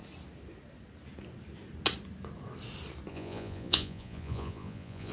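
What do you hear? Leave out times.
Close-up chewing of a person eating a mouthful of rice by hand.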